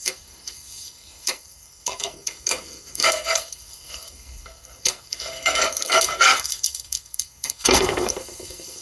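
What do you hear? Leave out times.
A slotted spatula tapping and scraping against a nonstick frying pan as it works under a pancake.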